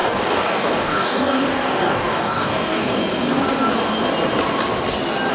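Steady echoing din of a busy underground pedestrian passage, with a few brief, thin, high-pitched squeals.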